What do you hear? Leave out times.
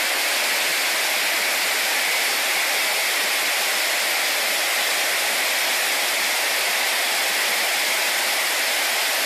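Steam rushing through a power plant's piping during a steam blow, the line being blown clean at high velocity: a loud, steady hiss that does not change.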